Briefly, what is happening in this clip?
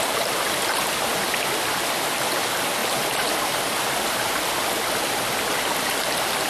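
Moving water running steadily, an even, continuous rush with small splashes and drips over it.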